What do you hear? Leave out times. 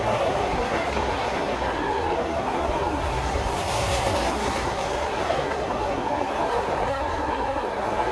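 Container freight train hauled by an electric locomotive passing through a station.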